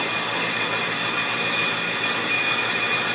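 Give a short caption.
Bench brake lathe spinning a Chevy Silverado 2500 HD front brake rotor while its cutting bits take a resurfacing pass on both faces.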